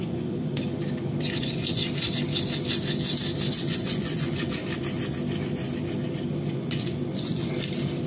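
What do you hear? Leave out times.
A 440C steel knife blade stroked back and forth over a wet 5000-grit Honyama Japanese natural whetstone: a hissy scraping in runs of strokes with short pauses.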